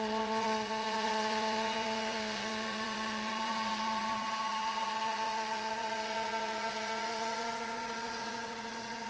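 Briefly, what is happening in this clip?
RC scale model Lama SA 315B helicopter in flight: a steady motor and rotor hum with a higher whine whose pitch slowly drifts down and back up as the model moves about.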